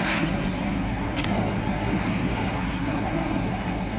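Kubota mini excavator's diesel engine running steadily, with one sharp click about one and a half seconds in.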